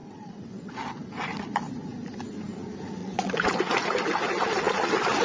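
A plastic toy being scrubbed with a sponge in water: a few light knocks at first, then sloshing and splashing that gets louder about three seconds in and keeps going.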